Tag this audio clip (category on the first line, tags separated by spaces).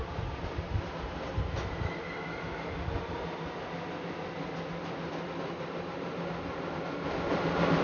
Soundscapes > Urban
nyc train subway still mta